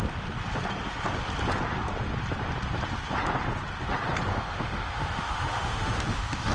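Wind buffeting the microphone: a steady, fluttering low rumble with a few faint ticks.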